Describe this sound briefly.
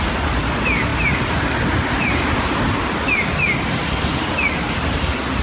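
Japanese pedestrian crossing signal's bird-call chirps.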